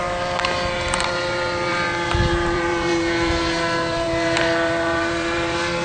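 RC model airplane flying high overhead, its motor and propeller giving a faint, steady drone of several held tones that shift slightly in pitch about two and a half seconds in, with a few brief clicks.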